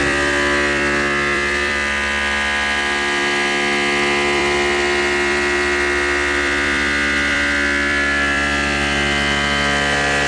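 Tormach PCNC 1100 CNC mill cutting 6061 aluminum with a 0.750-inch shear hog end mill at 4,000 RPM: a steady machining hum with many even overtones that holds level throughout.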